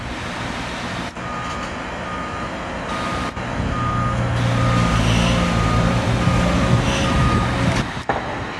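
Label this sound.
construction machinery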